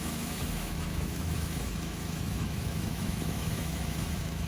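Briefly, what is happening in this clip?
Pressure washer running steadily through a rotary surface cleaner on concrete: a low, even hum under a loud, continuous hiss of spraying water jets.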